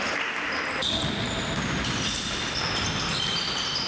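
Basketball game play on an indoor court: the ball bouncing and players' sneakers squeaking on the floor in short high squeals.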